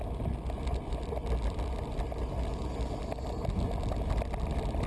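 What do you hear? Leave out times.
Wind rushing over a GoPro's microphone and the bike rattling over the pavement while riding, a steady loud rumble with frequent small knocks.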